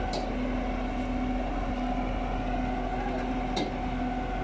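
Diesel engine of a truck-mounted concrete boom pump running at a steady speed, with two brief high hisses, about a third of a second in and near four seconds.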